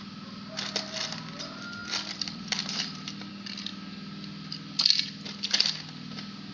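Small plastic toys clicking and rattling against a clear plastic egg tray as they are handled and set into its cups, in several short clusters of clicks, the loudest about five seconds in. A steady low hum runs underneath.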